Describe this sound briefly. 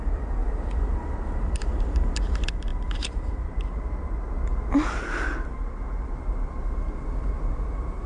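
Jet airliner's engines at takeoff power during its takeoff roll, heard from afar as a steady deep rumble with a faint steady whine.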